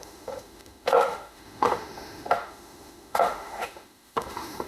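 Kitchen knife cutting baby yellow potatoes into quarters on a wooden cutting board: a run of sharp knocks of the blade striking the board, roughly one every second, with fainter cuts between.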